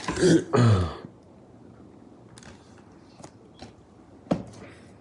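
A man clears his throat once, loudly and briefly, his voice falling in pitch. A few light clicks and knocks from something being handled follow.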